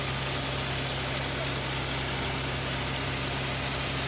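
Fire engine's diesel running steadily with a constant low hum, driving the pump that feeds the hose lines.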